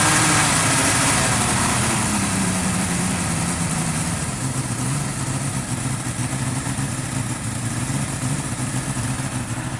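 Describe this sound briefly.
Supercharged Kawasaki Z1300 liquid-cooled inline-six, boosted by an Eaton Roots blower from a Mercedes SLK with Bosch K-Jetronic injection, idling steadily.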